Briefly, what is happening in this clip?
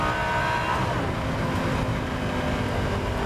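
Onboard sound of a Lamborghini Gallardo Super Trofeo race car's V10 engine at racing speed. Its pitch climbs under acceleration and steps down sharply at gear changes.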